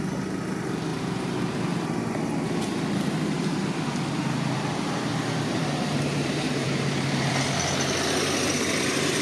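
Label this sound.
ambient noise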